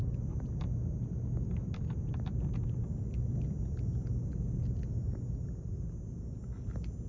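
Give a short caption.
A steady low outdoor rumble with a faint hiss above it.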